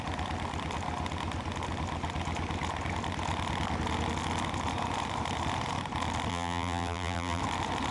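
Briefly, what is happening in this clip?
Motorcycle engine running steadily.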